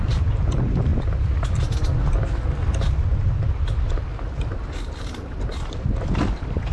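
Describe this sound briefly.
Wind rumbling on the handlebar action camera's microphone as a mountain e-bike rides a dirt singletrack, with scattered sharp knocks and rattles as the bike jolts over roots and rocks.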